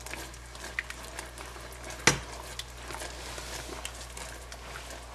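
Thick gravy bubbling in a pan, with scattered soft pops. One sharper click comes about two seconds in.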